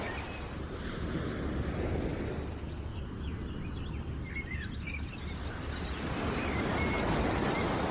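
Background nature soundscape: a steady rushing noise like wind or surf that swells and eases, with faint bird chirps in the middle.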